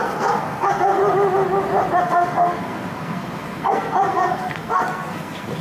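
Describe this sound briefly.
A dog barking and yipping in play.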